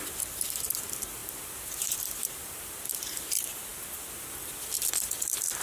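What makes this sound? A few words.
leaf litter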